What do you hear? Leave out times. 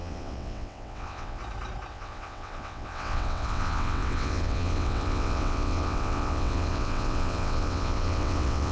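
Heavy diesel engines of earthmoving machinery running steadily under load.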